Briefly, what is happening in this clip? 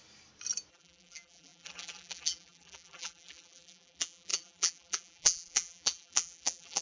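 Hammer blows fastening plastic root-barrier sheeting to the sides of a trench.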